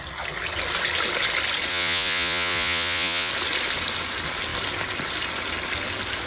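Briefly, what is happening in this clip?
Hot oil sizzling as a whole masala-coated chicken goes into the pan.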